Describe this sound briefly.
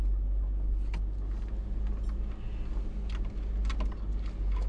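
Mercedes G-Class driving slowly over rough woodland ground: a deep steady engine rumble at low revs that rises briefly a few times, with many sharp clicks, cracks and rattles from the body and from twigs and branches.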